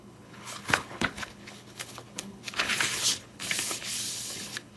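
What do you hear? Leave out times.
Pages of a paper picture book being turned and handled.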